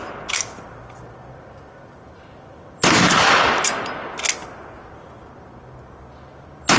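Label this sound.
rifle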